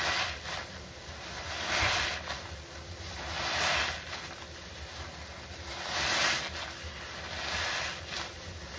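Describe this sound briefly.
Foam sponges full of thick cleaning-solution suds being squeezed by hand.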